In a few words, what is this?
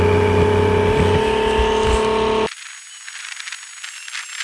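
air pump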